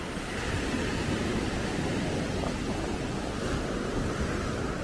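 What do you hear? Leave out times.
Steady rushing of sea waves and wind, with wind buffeting the microphone.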